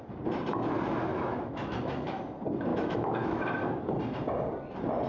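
A wind-powered sawmill's wooden machinery and frame saws running, with a steady, repeating mechanical clatter and knocking.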